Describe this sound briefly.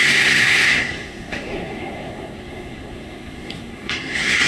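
Two draws on a Joyetech eVic AIO e-cigarette set to 37 watts.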